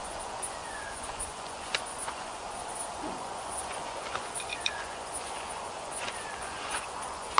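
Insects chirping in a steady high-pitched pulse, about twice a second. A few sharp clicks and knocks come from the tent straps and frame being handled, the loudest near the end.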